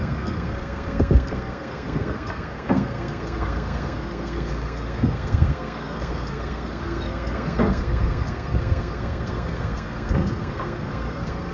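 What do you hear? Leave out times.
Komatsu PC210 hydraulic excavator, some 30 years old, working with its diesel engine running steadily as the boom and arm move. About five sharp clanks of the bucket and linkage are spread through the sound.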